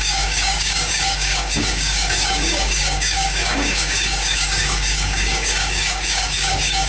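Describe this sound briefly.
A spoon scraping round and round a saucepan in steady, repeated strokes as custard cream of milk, flour, eggs and sugar is stirred while it heats and slowly thickens.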